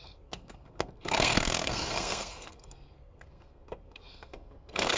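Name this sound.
impact wrench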